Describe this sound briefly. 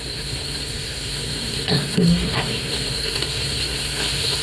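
Sliced pork and shimeji mushrooms sizzling in a nonstick frying pan as they are stir-fried with a spatula, the sizzle growing steadily louder.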